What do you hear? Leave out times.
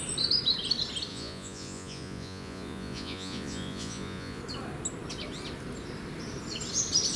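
Small songbirds singing and calling in short bursts of quick, high, varied notes over a faint steady background hiss.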